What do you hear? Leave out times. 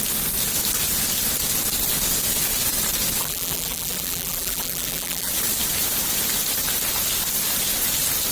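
Heavy rain falling steadily on jungle tree leaves: a dense, even hiss with many separate drops ticking on the foliage.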